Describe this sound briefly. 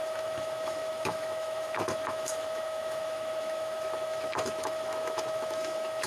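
Small scattered clicks and taps of a model train motor's plastic and metal parts being handled and fitted together by hand, with soft rustles, over a steady faint hum.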